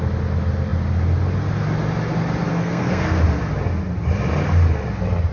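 Pickup truck's exhaust through a new Walker SoundFit stock-replacement aluminized-steel muffler, the engine blipped up from idle and falling back a couple of times. The rev peaks come about three and a half and five seconds in, with a slightly louder-than-stock exhaust note.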